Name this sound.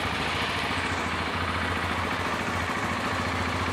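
motorcycle engine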